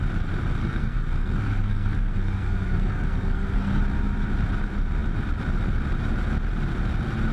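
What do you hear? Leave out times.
Motorcycle engine running at steady road speed, with wind and road noise rushing over the mount-mounted camera. The engine note rises and falls gently now and then.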